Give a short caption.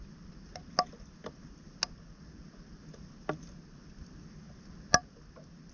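Scattered, irregular sharp clicks and knocks from debris being pulled out of a roadside storm drain, over a faint steady hiss.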